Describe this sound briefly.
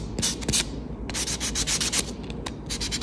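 White nail buffer block rubbed rapidly back and forth across fingernails, buffing the natural nail surface as prep.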